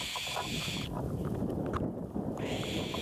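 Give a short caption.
Wind noise on the microphone of a camera mounted beside a tree.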